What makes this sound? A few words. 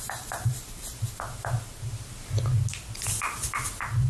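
makeup brush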